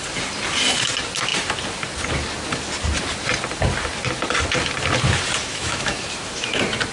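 Scattered light clicks and taps of a screwdriver and fingertips on a laptop's plastic case parts, prying gently at a stuck power-button piece.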